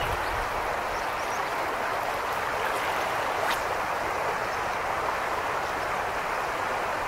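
Shallow river water flowing steadily, an even rushing hiss with a few faint high chirps near the start.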